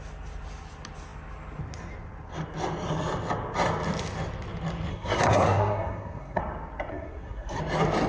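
Caliper jaw scraping along a steel knife blank coated in marker ink, scribing layout lines: scratching in several strokes, with one sharp click about five and a half seconds in.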